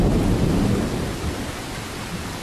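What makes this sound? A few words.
thunderstorm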